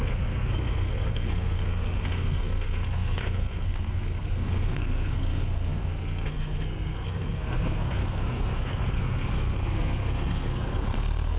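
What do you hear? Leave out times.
Cessna 172S Skyhawk's four-cylinder Lycoming engine and propeller, heard from inside the cabin. It runs at low power while lining up.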